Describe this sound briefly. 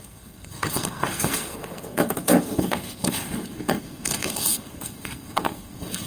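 Clear plastic Spirograph gears, rings and rulers being handled and shuffled on a sheet of paper.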